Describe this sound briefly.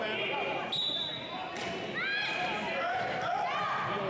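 Basketball game sounds in a gym: a ball bouncing on the hardwood floor while players and spectators call out.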